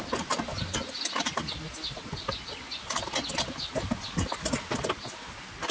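Irregular metallic clicks and clinks of a 10 mm wrench working on the bolts and mounting hardware of a metal molle panel as it is tightened in place. The sharpest knock comes about four and a half seconds in.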